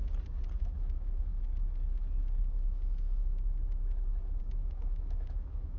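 A low, steady rumble with a few faint clicks.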